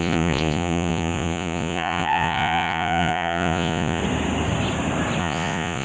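A rooster crows once, about one and a half seconds in, for about a second and a half.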